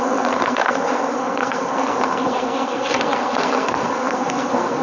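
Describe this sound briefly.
Steady buzzing hum of flying insects in summer woodland.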